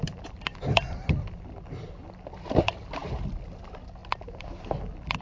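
Water splashing and sloshing at the side of a boat as a striped bass is let go over the gunwale, with scattered sharp clicks and knocks throughout.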